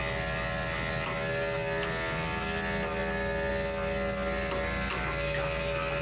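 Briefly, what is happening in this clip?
Corded electric dog grooming clippers running with a steady buzz as they shave a shih tzu's coat.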